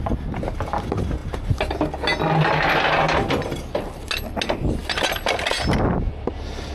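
Steel recovery chain, hooks and winch rigging clinking and rattling as they are handled, a run of irregular metal clicks and clinks with a denser rattle about two seconds in.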